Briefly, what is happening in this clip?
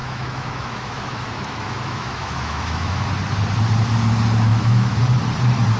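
Road traffic on a wet street: a steady low engine hum over an even hiss.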